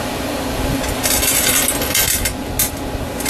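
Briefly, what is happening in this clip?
Twine being drawn and wrapped around a paper-covered needle book while the book is handled on a cutting mat.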